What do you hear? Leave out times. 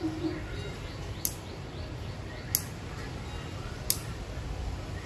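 Nail clipper snipping fingernails.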